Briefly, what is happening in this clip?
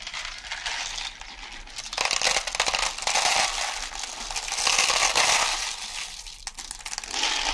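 Dry cat kibble rattling in a clear plastic jar and pouring into a plastic pet bowl.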